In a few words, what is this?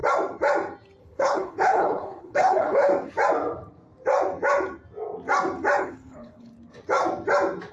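dog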